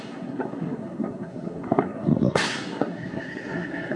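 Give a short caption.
Distant fireworks: a constant crackle of many far-off firecrackers and pops.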